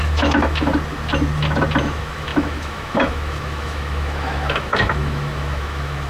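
Scattered metallic clicks and knocks from a metal lathe being handled with the spindle stopped, as the chuck is turned by hand and the tool post handle is worked. The loudest knock comes about four and a half seconds in, over a steady low hum.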